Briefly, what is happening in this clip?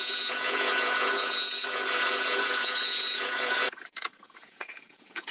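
Bandsaw running with a steady whine while cutting small wooden blocks.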